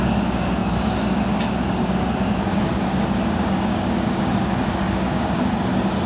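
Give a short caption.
JCB 3DX backhoe loader's diesel engine running steadily under load while it digs.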